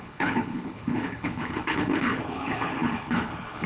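Aluminium pressure cooker lid being twisted and forced into its locked position by its handles: a sharp metal clack about half a second in, then more knocks and scraping clatter, with two more clacks near the end. The lid is stiff and hard to close.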